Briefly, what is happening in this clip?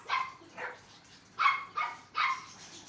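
Puppies yapping: short, high-pitched barks in quick runs of two to six.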